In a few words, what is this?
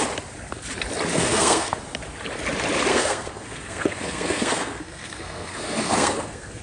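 waves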